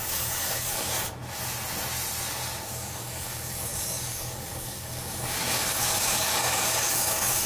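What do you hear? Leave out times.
Oxy-fuel cutting torch cutting through steel: a softer hiss of the preheat flame.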